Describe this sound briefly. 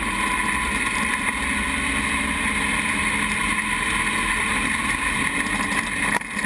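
Dune buggy engine running loud and steady while driving over sand, its note rising and falling a few times as the throttle changes.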